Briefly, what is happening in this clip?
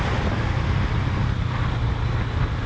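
KTM Duke 390's single-cylinder engine running steadily while riding.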